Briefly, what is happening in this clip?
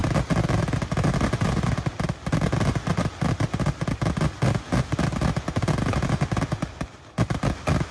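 Kerala temple-festival fireworks (vedikettu) salvo.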